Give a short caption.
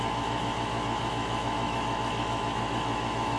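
Steady machine hum with several held tones, unchanging in level.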